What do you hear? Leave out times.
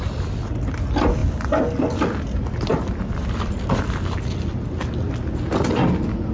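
Footsteps on gravel.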